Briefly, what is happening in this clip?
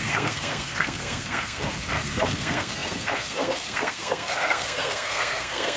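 High-pressure washer spraying the metal side panels of a box truck: a steady hiss of water with quick, uneven pulses as the jet sweeps across the panels.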